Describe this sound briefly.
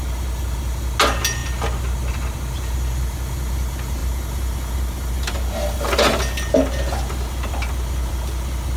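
A sawmill engine runs with a steady low hum as the mill head rolls along its track on a freshly repaired track roller.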